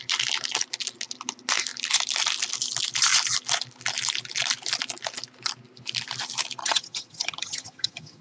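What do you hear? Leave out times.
Foil wrapper of a trading-card pack crinkling and tearing as it is pulled open by hand, a quick irregular crackle.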